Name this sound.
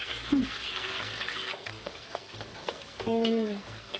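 frying food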